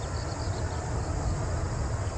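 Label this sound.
insects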